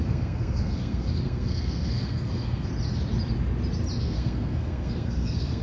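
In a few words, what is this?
bird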